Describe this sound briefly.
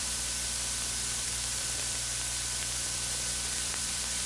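Steady hiss and low electrical hum of an old film soundtrack, with a faint steady high tone and no other sound.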